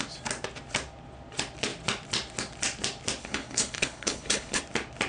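A deck of tarot cards being overhand-shuffled by hand: a quick run of light card taps and snaps, about five a second.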